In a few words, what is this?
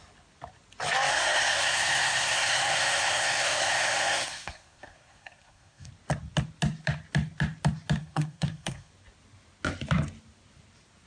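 stick blender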